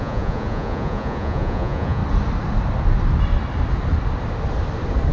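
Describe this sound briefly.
Low, steady rumble of a car driving along city streets.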